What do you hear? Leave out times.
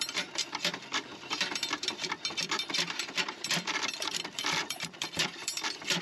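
Metal fire rake scraping and rattling over the grate bars in the firebox of a miniature Foster steam traction engine: a dense, unbroken run of quick metallic scrapes and clinks as the fire is raked through.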